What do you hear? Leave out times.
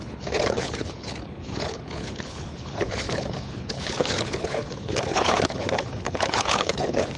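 Handling noise from a phone's microphone rubbing and scraping against clothing: a continuous crackly rustle broken by irregular louder scuffs.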